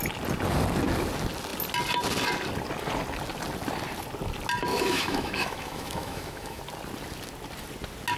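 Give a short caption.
Metal ladle stirring thick chicken curry in a large metal pot, scraping through the curry with a few sharp, ringing clinks against the pot, in three separate spells. The coriander has just been stirred in and the curry is nearly done.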